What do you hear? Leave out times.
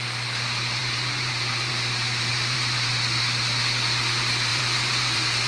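USC AT500H loss-in-weight seed treater running.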